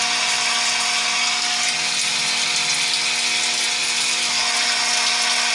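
Overhead rain showerhead running, a steady hiss of spraying water with a faint steady hum under it.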